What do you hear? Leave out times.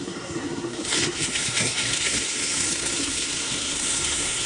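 A wood lathe running steadily with its motor hum.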